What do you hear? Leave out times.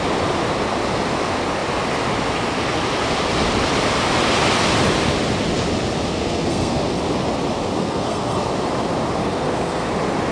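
Small ocean waves breaking and washing up a sandy beach.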